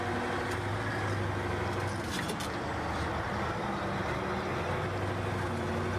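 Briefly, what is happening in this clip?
Caterpillar 988B wheel loader's diesel engine running steadily under load while it lifts and carries a marble block.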